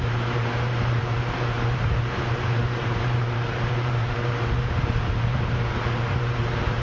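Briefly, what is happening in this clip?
Drone propellers spinning with a steady low hum and a few fainter steady tones above it, mixed with constant rushing wind.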